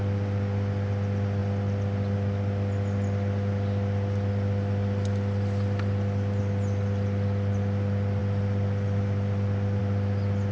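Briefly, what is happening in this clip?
Hydroelectric power station's deep, steady electrical hum with a stack of overtones, unchanging throughout.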